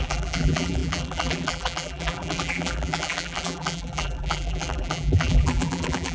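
Paintball markers firing in rapid, irregular strings of sharp pops, several shots a second, over a low rumble.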